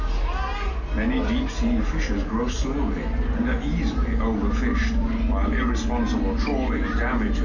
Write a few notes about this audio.
The Deep ... Hull ... entrance to the deep water feature ... open lavalier mics clipped to baseball cap ... plenty of sounds and noise ...